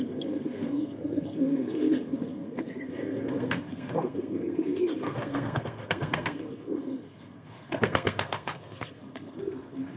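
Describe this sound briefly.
A flock of domestic pigeons cooing continuously, many voices overlapping.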